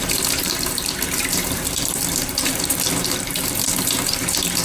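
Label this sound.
water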